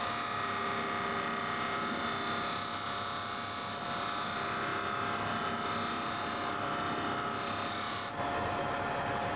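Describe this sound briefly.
Wood lathe running while a turning tool cuts beads into a spinning hardwood block, a steady loud hiss of the cut over the lathe's steady whine.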